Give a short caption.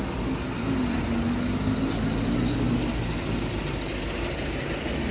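City street traffic: heavy road vehicles with a steady engine rumble.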